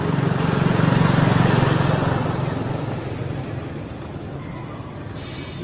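A motor vehicle passing: its engine and road noise swell to a peak about one and a half seconds in, then fade away.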